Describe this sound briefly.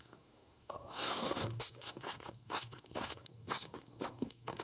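A man slurping and chewing saucy instant noodles close to the microphone.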